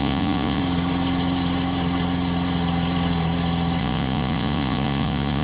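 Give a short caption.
Lamborghini Aventador Hamann Nervudo Roadster's 6.5-litre V12 just after start-up.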